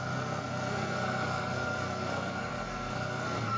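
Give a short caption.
2010 Kawasaki Ninja 250R's parallel-twin engine running under way, its revs rising and falling with the throttle.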